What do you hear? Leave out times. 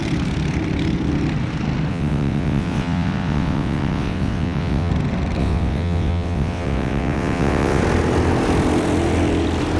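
Several racing karts' engines running together on a circuit, a dense buzzing drone. The pitch wavers as the karts accelerate and lift through corners.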